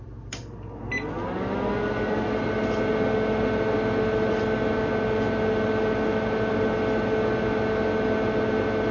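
HP 3585B spectrum analyzer switched on: a click from the power switch about half a second in, then the instrument's fan spins up, its hum rising in pitch for about a second before settling into a steady hum made of several tones.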